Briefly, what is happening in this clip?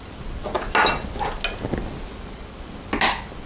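Metal shift linkage parts being handled and set down, giving several separate clinks and knocks.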